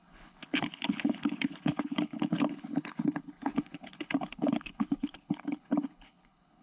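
A freshly landed roach flapping and slapping, a fast irregular patter of strikes that starts about half a second in and stops shortly before the end.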